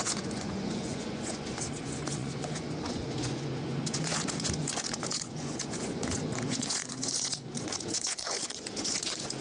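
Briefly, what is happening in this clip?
Foil baseball card packs being torn open and crinkled by hand, in several bursts of crackly rustling.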